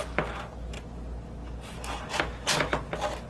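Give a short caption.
Cardboard record mailer box being handled on a desk: rubbing and scraping against the desktop with scattered knocks and taps.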